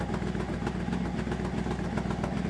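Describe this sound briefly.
Triumph Scrambler parallel-twin motorcycle idling through a straight-through race-can silencer freshly repacked with new wadding.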